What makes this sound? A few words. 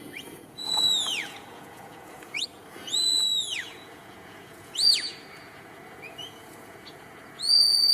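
whistle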